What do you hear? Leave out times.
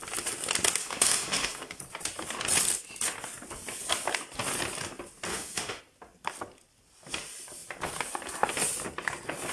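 Plastic grocery packaging crinkling and rustling as groceries are handled and taken out, in dense irregular crackles.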